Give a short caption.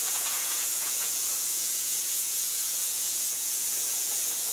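Compressed air blowing from a blow gun on a rubber air hose.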